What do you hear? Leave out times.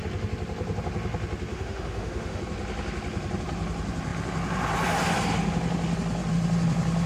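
Firefighting helicopter carrying a water bucket on a long line, its rotor and turbine engine droning steadily.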